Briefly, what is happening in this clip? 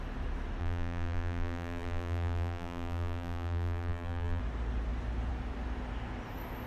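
Steady city traffic noise with a deep rumble and a constant low hum.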